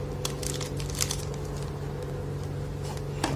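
Clear plastic packaging bag crinkling as it is handled, with a cluster of crinkles about half a second in and a few more near the end, over a steady low hum.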